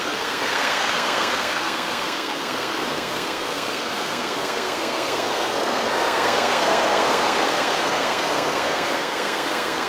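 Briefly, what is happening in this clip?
Rushing noise of wind and water from a small motorboat running at speed across choppy water, with the wind buffeting the on-board camera microphone.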